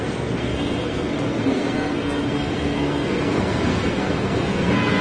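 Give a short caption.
Steady rumble and hum of a metro station concourse.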